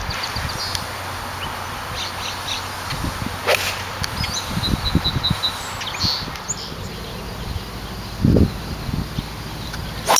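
Golf club striking a ball off the tee: a sharp crack about a third of the way in, and a second tee shot's crack near the end. Faint bird chirps between the two.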